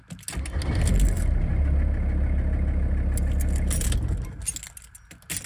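A VW T4's diesel engine cranks over on the starter motor for about three and a half seconds without starting, then winds down. The new ignition switch is now engaging the starter with a normal key turn. Keys jangle on the key ring as the key is turned.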